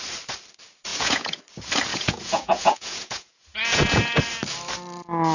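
Farm animal calls: a run of short, rough calls a few times a second, then about three and a half seconds in, three longer calls that fall in pitch.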